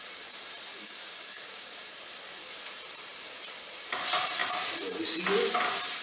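Chopped onion and carrots sizzling in margarine and oil in a frying pan. From about four seconds in the sizzle gets louder as they are stirred with a spatula.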